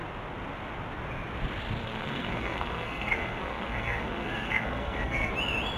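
Small songbird chirping: a run of short, quick calls starting about two seconds in, over a steady background hiss.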